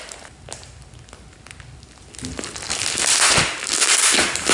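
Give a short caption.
Hands kneading and squishing a large mass of thick, glossy slime mixed with small beads.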